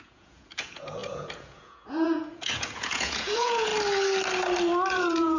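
Small die-cast toy car clattering and rattling down the plastic spiral ramp of a toy parking garage, with sharp clicks. Over it a child's voice holds one long vocal tone that slowly falls in pitch, starting about halfway through.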